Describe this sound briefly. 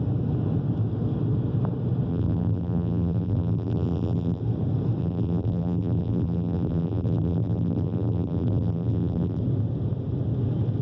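Cabin noise of an Embraer 190's two GE CF34-10E turbofan engines at takeoff power, heard from a window seat by the wing: a steady, loud, low-pitched noise that holds unchanged through the takeoff roll and the initial climb.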